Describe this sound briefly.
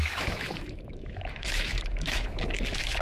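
Breaking surf and whitewater washing over a GoPro held in the waves, the camera going under and coming back up: several loud rushes and splashes of water, with churning water between them.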